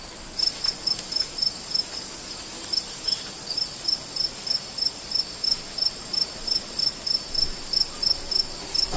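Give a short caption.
Crickets chirping in a fast, even pulse.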